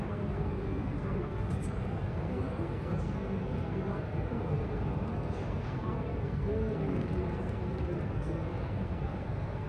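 Airport terminal background noise: a steady low hum of the hall with distant, indistinct voices.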